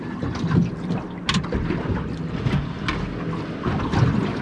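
Wind buffeting the microphone and water slapping against the hull of a small fishing boat on open water, with a few short sharp knocks, the clearest about one and a half seconds in.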